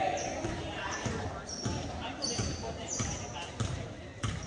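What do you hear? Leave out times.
Basketball dribbled on a hardwood gym floor during a game, the bounces echoing in a large gym.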